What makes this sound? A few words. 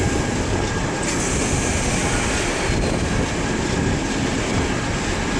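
train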